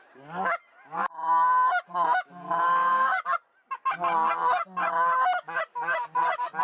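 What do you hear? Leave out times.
Goose calling.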